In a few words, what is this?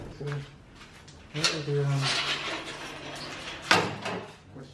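bicycle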